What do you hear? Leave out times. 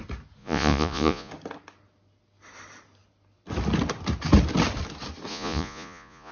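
Cardboard box scratching and rustling in two spells.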